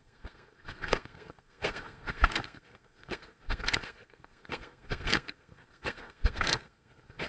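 Irregular rustles and knocks close to the microphone, a short burst every half second or so.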